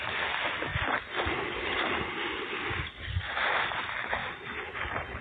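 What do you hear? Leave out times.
Footsteps walking over dry leaf litter and dead grass, a steady run of short irregular rustling steps.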